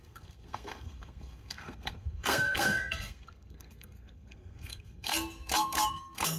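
Gunshots from a lever-action rifle, each followed by the ring of a hit steel target: a pair about two and a half seconds in, then a fast string of about six shots roughly a third of a second apart near the end.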